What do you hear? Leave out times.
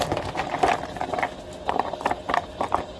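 Small pieces being handled on a tabletop.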